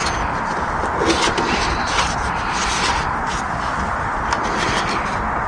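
A few light clicks and scrapes of a screwdriver working on a hard plastic motorcycle trim panel, over steady background noise, with a sharper click near the end.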